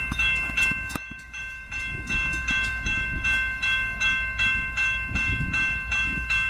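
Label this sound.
crossing bell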